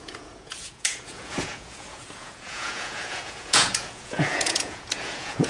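Scattered sharp metal clicks and knocks of a socket and long ratchet being fitted to and worked on cylinder head bolts of a Toyota 1MZ-FE V6, with short scrapes and rustling between them. The loudest crack comes a little under three and a half seconds in.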